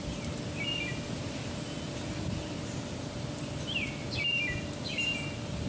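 Short high chirping calls, each dropping in pitch and then held briefly: a pair about half a second in and a quick run of several around four and a half seconds in. Under them runs a steady low outdoor rumble with a faint hum.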